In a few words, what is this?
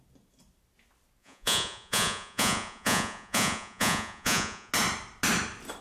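hammer and chisel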